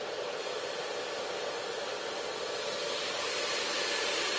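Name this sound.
server fans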